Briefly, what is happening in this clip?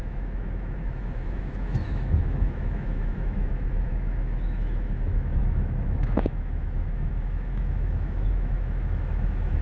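Road and engine noise inside a moving car's cabin, a steady low rumble.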